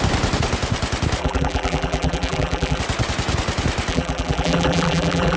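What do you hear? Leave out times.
Battle sound.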